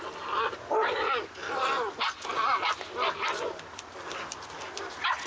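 Six-week-old standard poodle puppies yipping and barking in short, high calls, several at once and overlapping.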